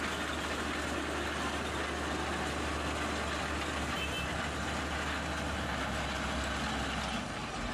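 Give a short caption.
Motor grader diesel engine running while its ripper tines drag through gravel.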